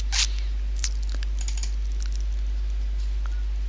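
A few faint, scattered clicks from computer use at a desk, over a steady low electrical hum from the recording.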